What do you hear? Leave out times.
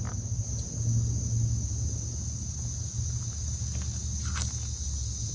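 Steady high-pitched chorus of insects, faint, with a low steady rumble beneath and a couple of faint small clicks.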